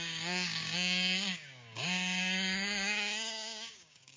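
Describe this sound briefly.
Rovan 32cc two-stroke engine, Meyer-ported and breathing through a Taylor RC side pipe, in a 1/5-scale gas RC car driven hard.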